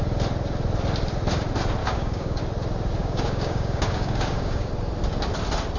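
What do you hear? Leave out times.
Motorcycle engine running steadily at low speed, with irregular sharp clanks and knocks as the tyres roll over the loose metal plates of a suspension bridge deck.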